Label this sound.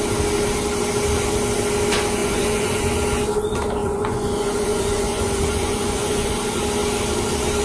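pottery wheel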